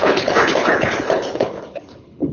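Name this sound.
applause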